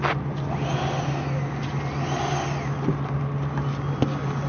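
80mm electric ducted-fan RC jet taxiing on the ground: its fan whine rises and falls twice with throttle changes over a steady low hum, with a couple of sharp clicks.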